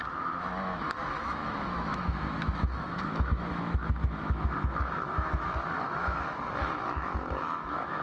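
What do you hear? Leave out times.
Several motocross bikes racing in a pack, led by the on-board HM CRE 250 F's four-stroke single-cylinder engine revving up and down.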